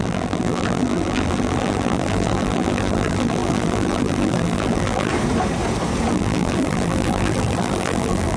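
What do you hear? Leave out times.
Narrow-gauge steam train running, heard from on board.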